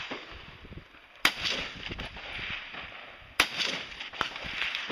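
Rifle shots fired singly during a practical rifle stage: two loud shots about two seconds apart, then a fainter crack under a second after the second one, each followed by a short echo.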